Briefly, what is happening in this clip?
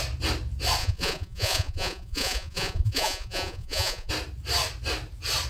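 Forceful, rapid breathing through the nose in a quick, even rhythm, a sharp inhale as the arms go up and a sharp exhale as they pull down, in a fast yogic breathing exercise.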